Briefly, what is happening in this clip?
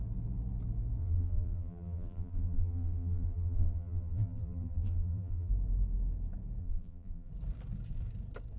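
Toyota 1KD-FTV four-cylinder turbodiesel pulling away and accelerating, heard from inside the cabin: engine rumble with a siren-like turbo whine rising as it takes off.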